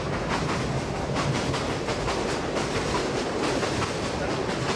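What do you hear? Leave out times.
Passenger train running at speed, heard from an open carriage door: a steady noise of wheels on the track.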